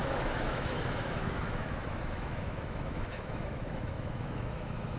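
Motorcycle riding along at a steady pace, its engine running evenly under the rush of wind and road noise.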